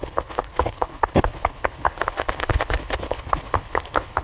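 Fingertips tapping rapidly on the top of a person's head: a quick, even patter of light taps, about six a second.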